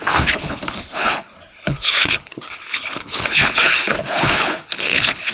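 Hardcover picture book being opened and its paper pages turned by hand: a series of short paper rustles and page flips.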